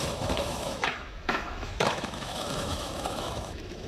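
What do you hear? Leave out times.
Skateboard wheels rolling on pavement.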